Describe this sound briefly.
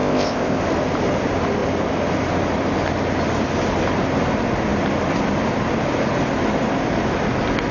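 SEPTA Market-Frankford Line elevated train running at speed, a loud steady rumble of wheels on rail heard from inside the car.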